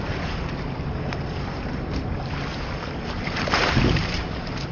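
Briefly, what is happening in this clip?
Wind buffeting the microphone over open water.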